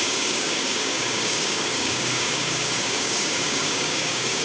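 Steady rushing roar of a stove burner's flame under a steel kadai of chicken, with a faint low hum under it.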